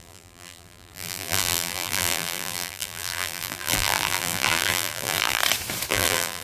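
Irregular sharp knocks and crunches, about a dozen over several seconds with rustling between them, starting about a second in.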